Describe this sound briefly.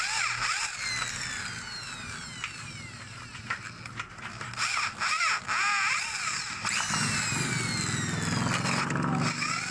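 Electric hand drill with a 7mm bit boring into a snapped steel exhaust bolt in a motorcycle cylinder head, running in stops and starts with the bit squealing in the metal: drilling out the broken bolt so the hole can be re-tapped.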